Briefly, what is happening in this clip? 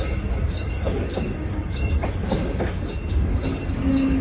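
Pere Marquette 1225 steam excursion train's cars rolling steadily: a continuous low rumble with scattered clicks of the wheels over the rail joints.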